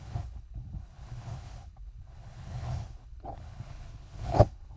Sound effects > Objects / House appliances
Brushing cat - MS RAW
Recorded 2025 05 14 for Dare 2025-08 on the theme of friction specifically on fabrics. When my room-mate cleaned the couch from all the cat hair, by using the cat brush, I figured it might be a first recording of such an event, so I remade it. The cat hearing it and wanting attention, mic already setup, I recorded brushing the cat too. Not quite fabric yet but I'm going to count the hairball in anyway. I clamped my zoom h2n on the brush pointing towards it. Set in MS raw mode. So left is mid, right is side. To be converted to regular stereo or mono.
MS-RAW, H2n, cat, RAW, cat-brush, fur, Dare2025-08, brushing, MS, brush, Dare2025-Friction